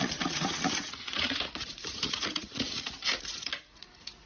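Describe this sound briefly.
Plastic-wrapped lollipops rustling and clattering against a plastic lollipop jar as they are handled by the handful, with many quick clicks.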